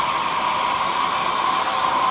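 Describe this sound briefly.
Handheld hair dryer running steadily: a constant rush of blown air with a steady hum.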